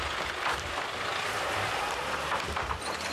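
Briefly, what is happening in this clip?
Fire engines running, heard first as an irregular low rumble. After a cut it becomes a steady loud hiss over a low engine hum.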